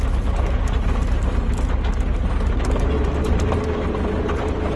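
Low, steady throb of an idling vehicle engine heard inside the cab, with an even hiss of rain on the vehicle and scattered small clicks and crinkles of a plastic bread bag. A steady hum joins about three seconds in.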